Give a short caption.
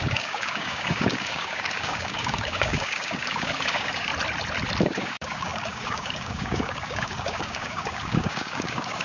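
Water running steadily through a small channel, with scattered splashes and light knocks as aluminium mess tins are dipped in, swirled and emptied.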